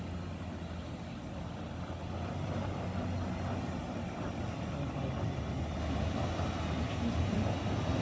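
Diesel engine of a UD Trucks tanker truck pulling up a steep, rough grade, a steady low running note that grows louder as the truck approaches.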